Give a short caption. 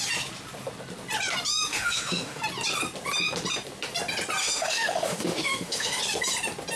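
Shoe soles squeaking on a hall floor under dancing feet: many short, high chirping squeaks in clusters that come and go, over a faint steady hum.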